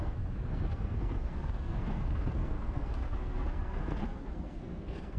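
Wind buffeting the microphone of a camera riding along on a moving bicycle: a steady, heavy low rumble that eases a little about four seconds in.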